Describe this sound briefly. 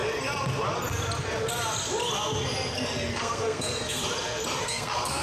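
Basketball game on a hardwood gym floor: the ball bouncing as it is dribbled, short high sneaker squeaks now and then, and indistinct players' shouts, all echoing in the hall.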